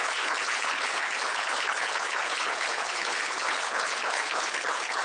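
Audience applauding: a steady clatter of many hands clapping at once.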